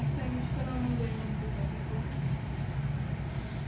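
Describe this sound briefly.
A steady low hum, like a running motor or engine, with faint voices in the background.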